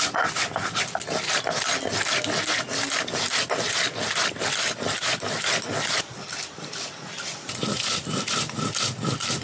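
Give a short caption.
Stone muller rolled back and forth on a flat stone grinding slab (sil-batta), crushing dried red chillies, bay leaves and cumin seeds.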